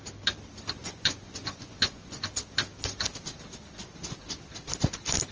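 Antique French 8-day mantel clock movement ticking steadily, a few quick ticks a second, as its long pendulum swings. A louder knock comes near the end.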